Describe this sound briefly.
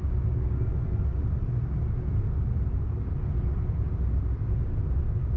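Cabin noise of a Siemens S70 streetcar running on its track: a steady low rumble.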